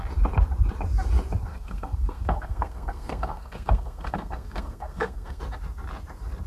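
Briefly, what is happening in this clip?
Heavy breathing close to the microphone, with scattered light clicks and knocks of hands working on fuel-system parts of an excavator's diesel engine.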